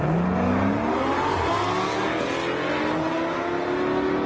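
Two cars launching off a drag-strip start line and accelerating hard at full throttle, their engine notes rising steadily in pitch as they pull away.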